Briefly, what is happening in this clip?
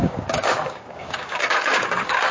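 Plastic bottles strung on a decoy's stick being shaken and knocked about: a loud crinkling, clattering rattle.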